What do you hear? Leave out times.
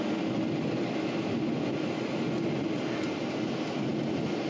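Steady, deep drone of an airliner's jet engines and rushing air, heard inside the passenger cabin in flight.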